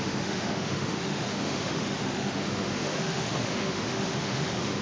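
Steady hiss of the recording's background noise, with a faint low hum underneath.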